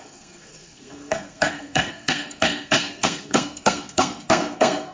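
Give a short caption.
Hammer nailing plywood panels together: four blows, a short pause.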